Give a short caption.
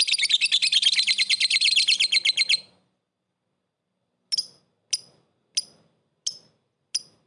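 Lovebird singing.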